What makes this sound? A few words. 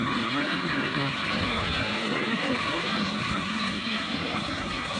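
traffic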